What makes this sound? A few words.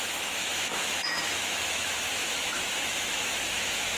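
metal clink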